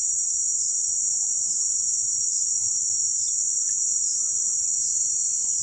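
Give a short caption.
Steady, high-pitched drone of a forest insect chorus.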